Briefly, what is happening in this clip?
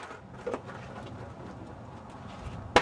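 Skateboard deck and wheels clacking on pavement as the board is kicked and flipped up and drops back.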